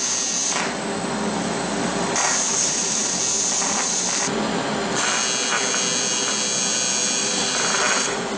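AC TIG welding arc on thin aluminum buzzing in three bursts, a short one at the start and two longer ones, with brief pauses as the arc is broken and struck again.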